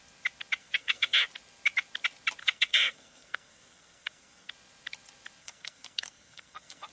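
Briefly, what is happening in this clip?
Red-legged partridge, a caged decoy male, calling in long runs of short clipped notes.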